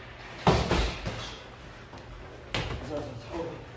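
Boxing-glove punches landing in sparring: two sharp thuds, the first just under a second in and the second about two seconds later.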